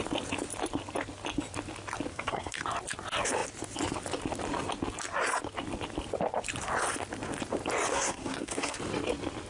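Close-miked chewing and crunching of crispy breaded fried food: a dense, irregular stream of crackles and crunches with no pauses.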